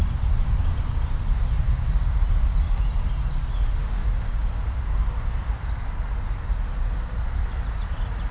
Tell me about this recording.
Hamburg Niendorf, surprisingly quiet summer evening ambience at the edge of the runway of Hamburg airport, probably because aircrafts depart and descend from an alternative runway because of wind conditions. Muscle car is passing by at the end of the recording. Short soundwalk with artist colleagues from the Kleine Gesellschaft für Kunst und Kultur, Hamburg, (Tascam DR100Mk3, DPA4060)